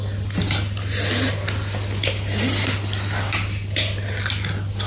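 Eating at a table: forks and spoons clicking against plates, with sniffing and breathing, over a steady low hum.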